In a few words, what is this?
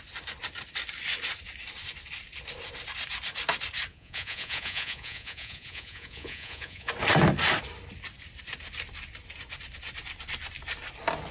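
scrubbing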